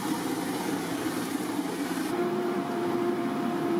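Loud, steady machinery noise that starts abruptly, with a steady hum joining about two seconds in.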